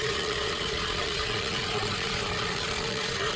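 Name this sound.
impact wrench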